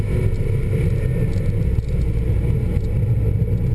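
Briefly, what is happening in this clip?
Porsche Boxster S flat-six engine heard from inside the cabin at track speed. Its pitch rises and falls repeatedly as it revs up and comes off the throttle, over a steady low rumble.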